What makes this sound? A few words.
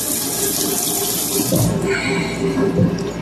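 water tap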